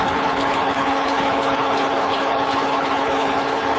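Arena goal horn held as one steady chord, signalling a home-team goal.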